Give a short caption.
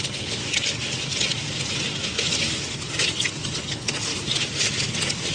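Tender leaf lettuce being picked by hand: faint snaps and rustles of leaves breaking off, as a scatter of soft, irregular clicks.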